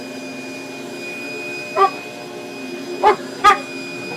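Upright vacuum cleaner running with a steady whine while a boxer dog barks at it three times: once about two seconds in, then twice close together over a second later.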